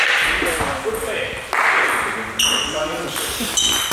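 Table tennis balls clicking and pinging in a sports hall, with a sharp knock a little under two seconds in, over murmured talk from people in the hall.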